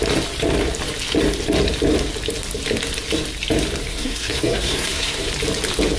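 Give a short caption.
Scrambled eggs sizzling in a metal wok while a spatula scrapes and stirs them.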